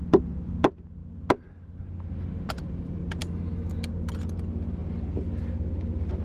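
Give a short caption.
Wooden framing studs and plates knocking and clacking as they are handled and set down, about a dozen sharp separate hits.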